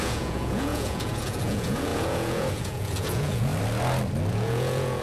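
Off-road race truck engine revving hard, its pitch sweeping up and down several times as it drives over a dirt course.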